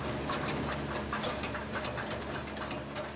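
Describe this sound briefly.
Small VST tractor's diesel engine running with a steady drone and rapid clatter.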